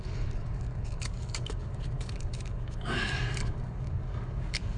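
Hands handling small parts under a car dashboard: scattered light clicks and knocks, and a short rustling scrape about three seconds in, over a steady low hum.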